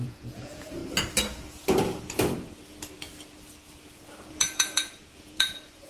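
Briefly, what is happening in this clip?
Metal spoon knocking and scraping against a ceramic bowl while stirring a thick creamy dessert mixture.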